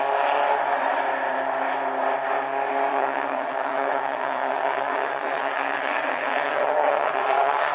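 Several four-cylinder mini stock race cars running at speed together in a pack, their engine notes layered into one steady sound whose pitches waver slightly as the cars circle.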